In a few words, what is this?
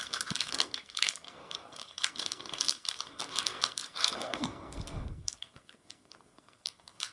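foil wrapper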